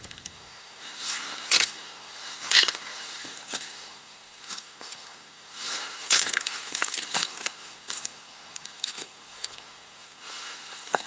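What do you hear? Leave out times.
Hatchet splitting small sticks of firewood into kindling: a series of sharp, irregularly spaced chops and cracks of wood. Between the blows come smaller knocks and rustling as the split pieces are handled.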